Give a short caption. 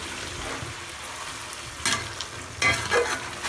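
Chicken curry frying in a pan with a steady, soft sizzle.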